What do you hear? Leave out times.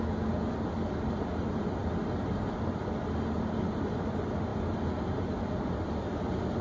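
Steady rush of air and hum from a running HVAC air handler's blower during system testing.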